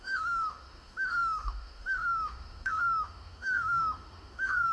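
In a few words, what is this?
parakeet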